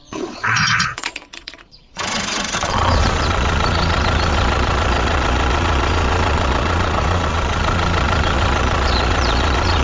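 A small motor of a DIY mini tractor model starts about two seconds in and runs steadily, with a constant hum, after a few brief handling knocks.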